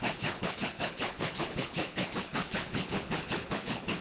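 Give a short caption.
GWR 4200 Class 2-8-0 tank engine No. 4247, a two-cylinder steam locomotive, working hard on a climb, its exhaust beats coming in a fast, even rhythm, with the rumble and clatter of the train's wheels on the rails. Heard from a carriage window close behind the engine.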